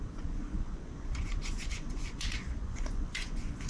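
Silicone spatula scraping soft cookie batter off a stand mixer's flat beater and steel bowl: a series of faint, short scrapes and rubs.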